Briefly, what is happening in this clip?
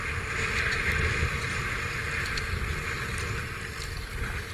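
A kayak being paddled through river water: a steady wash of water splashing against the hull and paddle blades, with a low wind rumble on the microphone.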